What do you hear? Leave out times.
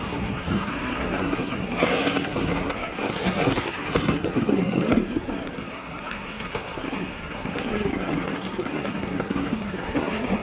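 Mountain bike ridden over a snowy forest trail: tyres rolling over packed snow, with steady wind noise on the microphone.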